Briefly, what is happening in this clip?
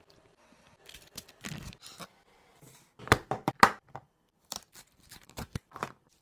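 A run of separate kitchen-prep sounds: knocks, clicks and scrapes of utensils and containers, including a knife cutting a seasoned boiled egg on a bamboo cutting board.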